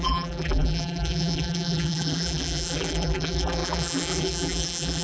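Spinning reel cranked under load, its gears and ratchet clicking steadily as line is reeled in against a hooked fish, with a short beep just after the start.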